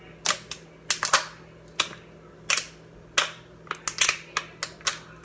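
A person drinking water from a glass: a string of about ten sharp, irregular clicks and gulps as she swallows.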